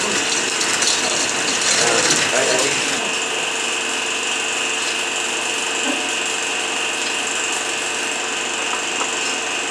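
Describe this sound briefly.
Film projector running.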